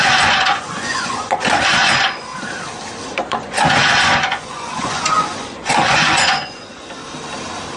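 Recoil pull-starter of a small four-stroke OHV engine pulled four times, about two seconds apart. Each pull is a short burst of the rope and engine turning over, cranked with the spark plug out and a compression tester in its hole. The engine has no compression.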